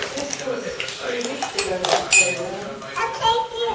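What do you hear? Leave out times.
Metal teaspoon clinking against ceramic mugs while cake batter is mixed in a mug: several sharp, ringing clinks.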